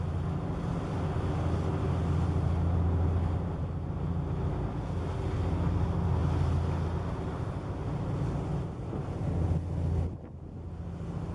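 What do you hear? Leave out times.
A boat's engine running with a steady low drone, under wind buffeting the microphone and the noise of water, as on a ferry crossing.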